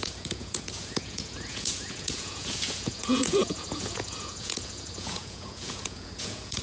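Chewing a mouthful of hot dog in bun close to the microphone: sharp, irregular mouth clicks and smacks, several a second. There is a brief low squeak about three seconds in.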